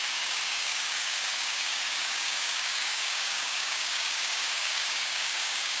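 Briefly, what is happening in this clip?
Waterfall rushing and spraying over rock, a steady hiss close to the microphone.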